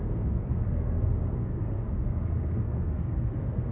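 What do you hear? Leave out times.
Steady low rumble inside a car cabin cruising at motorway speed: tyre and road noise with the engine underneath.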